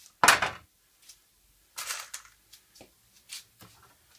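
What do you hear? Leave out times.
One-handed bar clamps being worked and taken off a pallet-wood bench frame.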